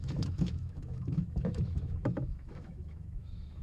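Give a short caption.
Sounds aboard a small aluminium fishing boat at sea: a steady low rumble with water against the hull, and many short knocks and clatters of gear being handled against the boat.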